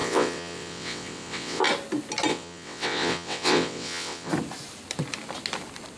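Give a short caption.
Irregular clicks, taps and knocks of plastic and small metal parts as gloved hands work on a fuel pump module assembly.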